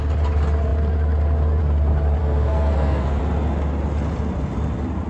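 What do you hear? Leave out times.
Takeuchi TL140 compact track loader's diesel engine running steadily as the machine drives and turns. The sound grows louder.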